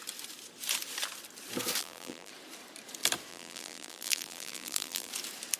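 Dry dead twigs and branches snapping and crackling as they are broken off by hand for firewood, with brush rustling between the snaps. A sharp snap about three seconds in is the loudest.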